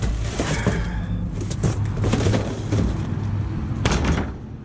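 Debris being rummaged through in a dumpster: scattered knocks and crunches, the sharpest about two seconds in and again about four seconds in, over a steady low rumble.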